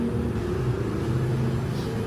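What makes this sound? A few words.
vehicle engine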